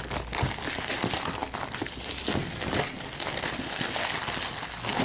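Plastic shrink-wrap film torn off a box and crumpled in the hand, with a dense run of crinkles and small crackles.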